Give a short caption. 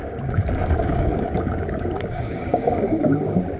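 Scuba divers breathing through their regulators underwater.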